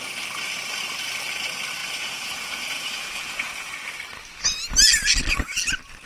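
Splash-park water spray hissing steadily, then a toddler's high-pitched squeals about four and a half seconds in and again near the end, with bumps on the camera.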